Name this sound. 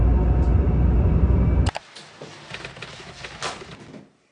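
plastic bag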